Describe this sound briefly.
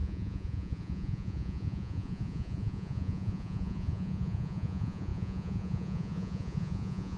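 Steady low rumble of a running engine.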